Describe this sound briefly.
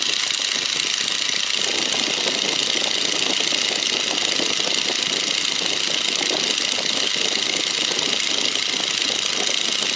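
Boeing N2S-3 Stearman biplane's radial engine and propeller running steadily in flight.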